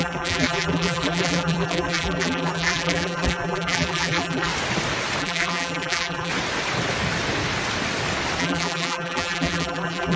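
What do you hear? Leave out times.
Heavy rain falling steadily.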